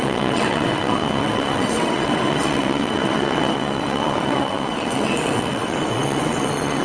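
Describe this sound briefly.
E2 series Shinkansen train running.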